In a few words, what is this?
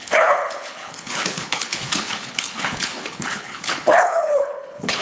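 dog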